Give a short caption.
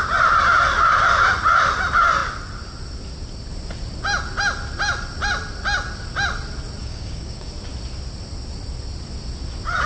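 Harsh bird calls in several bouts of rapid, repeated notes, over a steady high hiss.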